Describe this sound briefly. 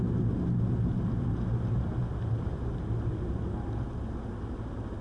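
Fast-flowing river water rushing and churning over a riffle.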